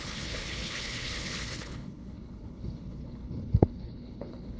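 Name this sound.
cooking sounds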